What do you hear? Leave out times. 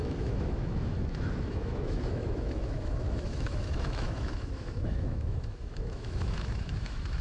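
Wind buffeting the microphone.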